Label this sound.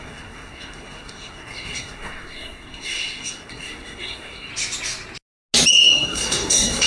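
parakeet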